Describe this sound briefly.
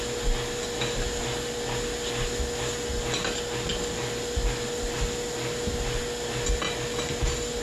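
Hands rubbing seasoning into a raw pork loin on a plate, with scattered light taps and clinks of the plates over a steady faint hum.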